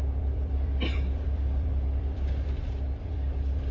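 Steady low drone of a bus's engine and tyres on the road, heard from inside the moving bus, with a short sharp noise about a second in.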